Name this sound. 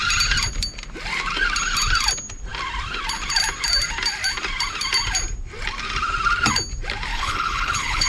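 fishing reel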